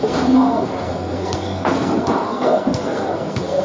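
Indistinct chatter of spectators' and players' voices around a rugby field, with a few sharp taps, the loudest a little under two seconds in.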